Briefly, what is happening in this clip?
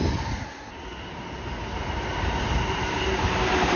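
Several JR East electric trains passing at speed one after another, among them an E231-series commuter train: a steady rumble of wheels on the rails with a humming motor tone. The sound dips briefly between passes.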